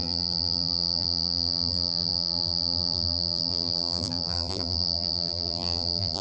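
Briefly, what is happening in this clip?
Steady, shrill chorus of night insects, likely crickets, holding one high pitch without a break.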